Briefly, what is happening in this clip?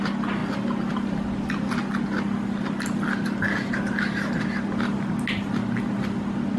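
Close-up chewing and wet mouth sounds of a person eating spicy squid and rice by hand.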